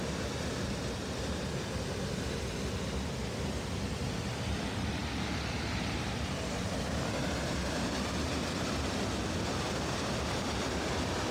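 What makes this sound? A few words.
waterfall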